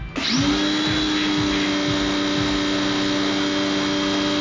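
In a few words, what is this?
electric motor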